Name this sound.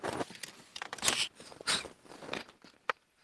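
footsteps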